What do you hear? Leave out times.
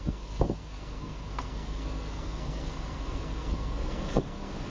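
Car driving slowly, heard from inside: a steady low engine and road rumble with a faint hum.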